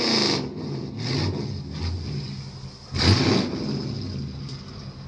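A motor vehicle's engine running, with loud surges at the start and again about three seconds in.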